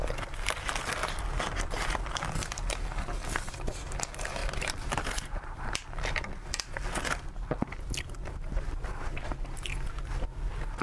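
Close-miked eating sounds: wet chewing, lip smacks and bites into soft bread and cake, a dense run of small clicks and crackles. A clear plastic tray crackles as it is handled, around the middle.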